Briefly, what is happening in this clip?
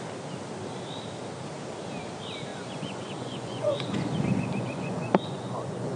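Golf iron striking the ball from the tee.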